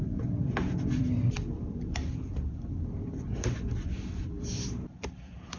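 Fingers rubbing and pressing stickers down onto a printed paper cutout on a tabletop, with small sharp clicks and taps; two louder clicks come about two and three seconds in. A brief rustling hiss just before the handling quiets down near the end.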